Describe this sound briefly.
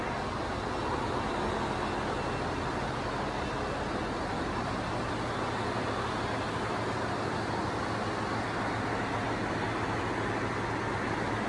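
Steady loud din of a ship's engine room: machinery running continuously, with a constant low hum under an even noise.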